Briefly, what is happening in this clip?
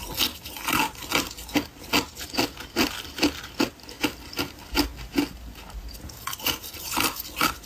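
Hard clear ice cubes being crunched between the teeth.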